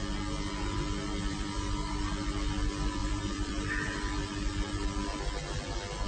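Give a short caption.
Steady low background hum with a few faint steady tones.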